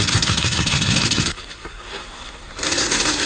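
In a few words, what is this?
sewing machine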